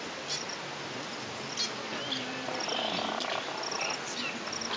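Outdoor ambience of insects and birds: a steady hiss with scattered short, high chirps and brief whistled calls.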